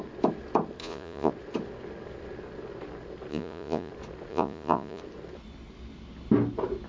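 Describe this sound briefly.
Wood fire burning in a small sheet-metal stove under a pot of boiling potatoes.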